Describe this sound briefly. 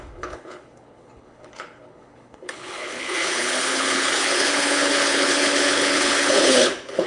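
Cordless drill driving a screw through a metal bracket into a molly bolt in drywall.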